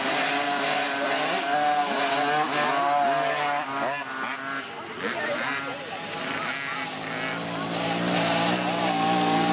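Mini dirt bike engines revving up and down as the bikes ride the trail, several pitches rising and falling at once. Near the end one bike's engine grows louder as it comes out of the trees.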